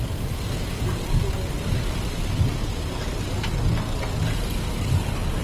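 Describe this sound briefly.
Low, gusting wind rumble on the microphone of a camera riding on a moving bicycle, mixed with tyre and road noise.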